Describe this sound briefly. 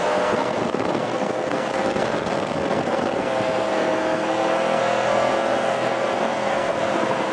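Jet boat's engine running steadily at speed under way, its drone shifting slightly in pitch now and then, over a constant rushing noise.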